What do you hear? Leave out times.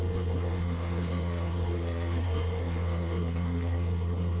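Racing car engine under hard throttle on a circuit, heard from onboard.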